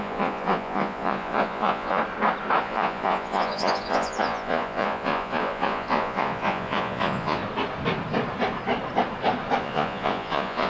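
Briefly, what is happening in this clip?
Great Western Railway steam locomotive working under steam, its exhaust beating sharply in a fast, even rhythm that grows louder as it approaches.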